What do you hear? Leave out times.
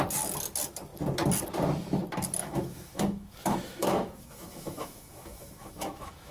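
Ratchet wrench clicking as a tailgate bolt is backed out.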